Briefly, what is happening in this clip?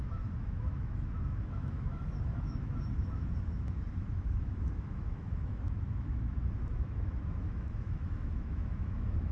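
Steady low rumble of wind buffeting the microphone.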